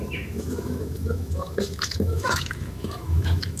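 Soaked, mushy bar soap being squeezed and crushed in wet hands: faint wet squishing with scattered crackling clicks.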